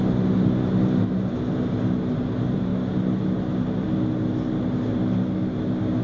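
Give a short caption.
Indoor vertical wind tunnel running: a steady rushing of air with a low, even hum from its fans.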